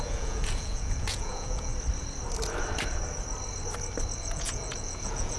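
Crickets chirping in a steady high trill, over a low background rumble, with a few scattered sharp clicks.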